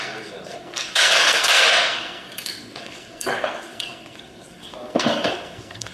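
Clattering and clinking of hard objects being handled, a few separate knocks with the loudest, longest clatter about half a second in.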